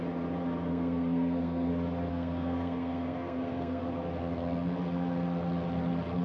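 Handheld thermal fogging machine's pulse-jet engine running with a steady, loud buzzing drone as it spews insecticide fog. Its pitch shifts slightly about six seconds in.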